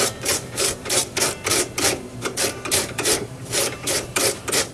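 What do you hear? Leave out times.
3/8 nut driver turning out the refrigerator's roller and leveling bolt.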